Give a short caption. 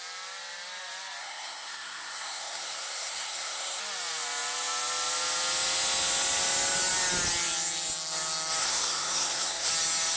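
Racing mopeds' small two-stroke engines revving hard under full acceleration, the pitch climbing and dropping back again and again as they shift up through the gears.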